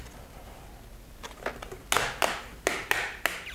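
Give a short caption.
Plastic screen bezel of an Acer Aspire 3 A317 laptop being pried off by hand.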